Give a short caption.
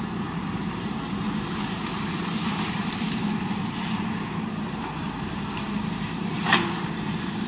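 JCB backhoe loader's diesel engine running steadily as the machine digs.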